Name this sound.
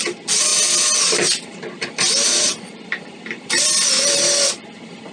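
cordless drill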